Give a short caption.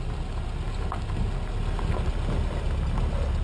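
Small pickup truck driving up a dirt road toward the listener, its engine rumble growing steadily louder as it nears, with crackling of tyres on dirt and gravel.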